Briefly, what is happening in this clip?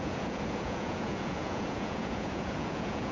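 Silverliner IV electric multiple-unit standing at the platform, its ventilation and air-conditioning blowers running with a steady rushing hum and a faint thin whine.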